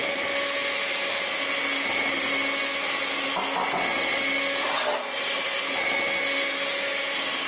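Electric hand mixer running at a steady speed with a constant motor whine, its beaters churning cake batter in a glass bowl. The sound briefly dips about halfway through.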